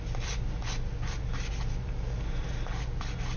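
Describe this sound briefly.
A nail file (emery board) rubbing along the edge of a cut-out acrylic paint skin to smooth it: a run of quick, light scraping strokes.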